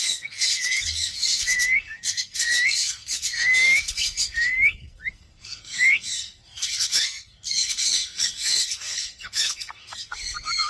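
Galah (rose-breasted cockatoo) giving a run of harsh screeching squawks, about two a second, each ending in a short rising note. There are two brief pauses midway and a quavering call near the end.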